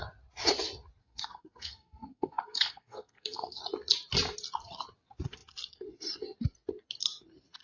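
Close-miked chewing and wet mouth sounds of a person eating rice and chicken curry by hand, coming in irregular short bursts.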